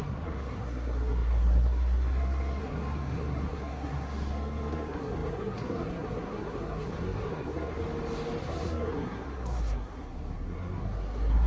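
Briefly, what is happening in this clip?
4x4 engine running at crawling speed off-road, heard from inside the cab, with a steady whine over the low engine sound.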